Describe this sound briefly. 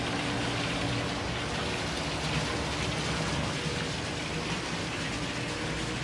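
Pool water feature: water spilling from a raised wall into a swimming pool, a steady splashing rush, with a faint low hum underneath.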